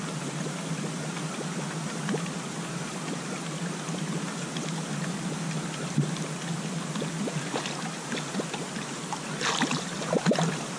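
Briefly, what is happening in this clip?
Boat-on-the-water ambience: a steady low hum with an even wash of water and wind noise and a few scattered clicks.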